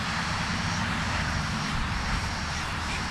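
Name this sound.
engine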